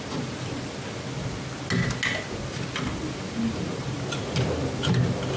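A few scattered small clicks and taps as plastic cable connectors are worked loose from the circuit board of a Bambu Lab P1S printhead. The loudest click comes about one and a half seconds in.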